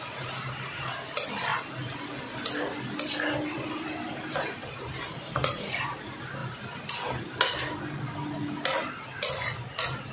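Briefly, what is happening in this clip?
Black plastic slotted spatula stirring chopped vegetables in tomato sauce around a nonstick frying pan.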